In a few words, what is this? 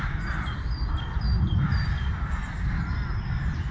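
crow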